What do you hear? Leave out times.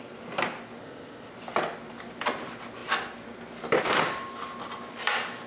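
Irregular knocks and clunks of a plastic radiator fan blade and its fan clutch being handled and worked up through the fan by hand, about seven in all.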